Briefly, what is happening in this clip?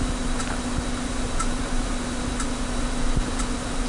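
Computer keyboard being typed on: a few faint, irregular key clicks over a steady low electrical hum.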